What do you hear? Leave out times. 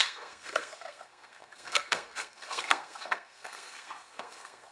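Cardboard toy box being opened and handled by hand.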